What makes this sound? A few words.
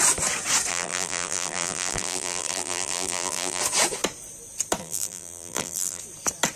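handsaw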